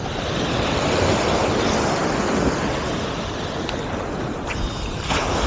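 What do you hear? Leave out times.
Waves breaking and washing up on a sandy beach, the wash swelling and fading, with wind buffeting the microphone.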